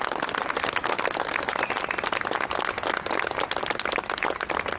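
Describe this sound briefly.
Crowd of spectators applauding, dense and continuous clapping.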